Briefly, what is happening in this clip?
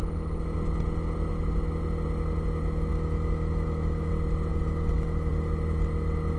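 Motorcycle engine running steadily under way.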